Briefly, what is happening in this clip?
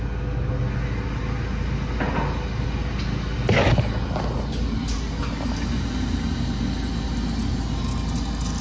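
Kohler Highline Pressure Lite pressure-assisted toilet flushing.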